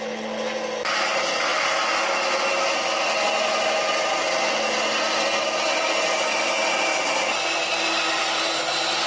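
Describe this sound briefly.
Bandsaw cutting curves through a thick softwood board: the blade hisses steadily through the wood over the machine's low hum.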